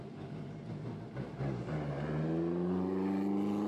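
A classic rally car's engine revving and pulling away. Its pitch rises steadily and it gets louder from about halfway through.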